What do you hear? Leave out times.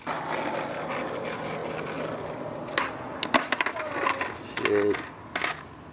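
Skateboard tricks on asphalt: sharp clacks of the board popping, landing and clattering on the pavement.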